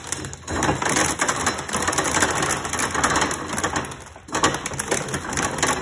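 Hand-cranked corn sheller turning: a dense, rapid clatter of its metal workings and of kernels being stripped off an ear of dried corn. It stops briefly about two-thirds of the way through, then starts again.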